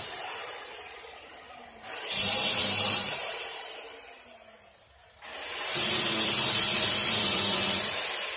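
Angle grinder grinding down a metal grill, run in three bursts of a few seconds each. Each time the trigger is released, its high whine slides down as the disc spins down.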